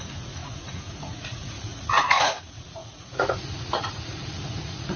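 Pork and pork intestines sizzling as they fry in a pot, with a spatula scraping the intestines out of a bowl into the pot; a louder scrape comes about two seconds in, then a few light knocks as the bowl and spatula are set down.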